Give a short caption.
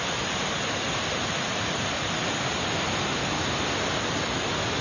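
Swollen, muddy floodwater after heavy rain, rushing and churning through whitewater past bridge piers in a steady, even noise.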